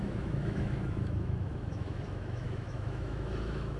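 Motorbike engine running steadily as it rides along, a low even hum over road noise.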